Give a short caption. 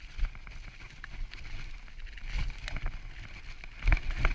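Mountain bike descending a rough dirt trail: rushing wind on the body-mounted camera, tyre noise, and the bike knocking and rattling over bumps.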